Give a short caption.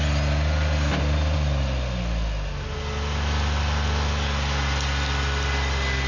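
John Deere 4475 skid steer's diesel engine running steadily as the loader clears brush and ground.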